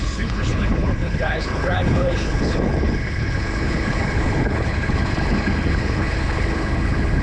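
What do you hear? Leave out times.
Doosan GC25P-5 propane forklift engine idling steadily, with wind buffeting the microphone.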